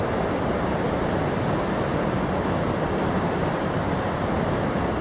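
Steady rushing of fast river water running over rapids.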